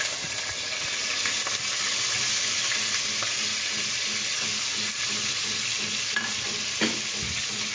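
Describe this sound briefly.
Sliced onions dropped into hot oil in an aluminium pot.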